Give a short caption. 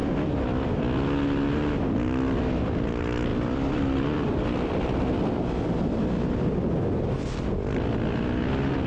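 Dirt bike engine running under the rider, its revs rising and falling as it is throttled up and down along a trail.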